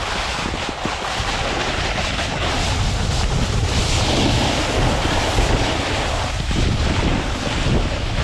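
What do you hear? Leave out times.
Wind buffeting the camera microphone at downhill speed, a steady low rumble, over the continuous hiss and scrape of sliding on packed snow.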